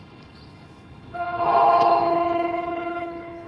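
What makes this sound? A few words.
train horn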